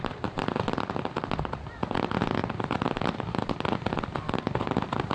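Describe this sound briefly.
Ground-fired fireworks shooting up crackling comets in quick succession: a dense, continuous crackle of rapid pops.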